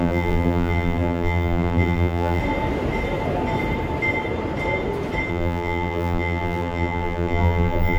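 New York City subway train on the J line, a steady high-pitched whine over a continuous rumble; the low rumble grows louder near the end.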